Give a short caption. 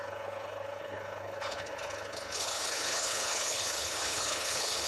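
Axminster Trade slow-speed bench grinder running with a steady hum while a skew chisel held in a jig is sharpened on its wheel.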